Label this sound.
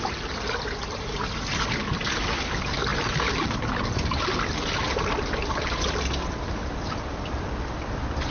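water spout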